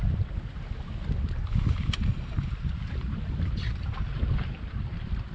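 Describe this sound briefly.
Wind buffeting a boat-mounted action camera's microphone, a low rumble that rises and falls in gusts, with a few sharp light clicks.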